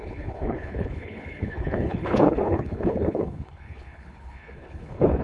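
Wind buffeting the microphone in uneven gusts, loudest about two seconds in and again near the end.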